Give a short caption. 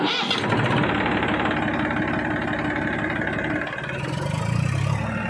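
Small motor running steadily as a homemade miniature tractor drags a plough through loose soil.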